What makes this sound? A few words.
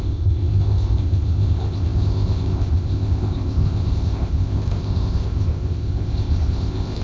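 boat engine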